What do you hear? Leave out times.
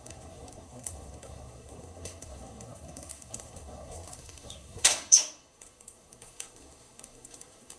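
Wood fire burning in a wood stove: a steady low roar full of small crackles and ticks. Loud pops stand out.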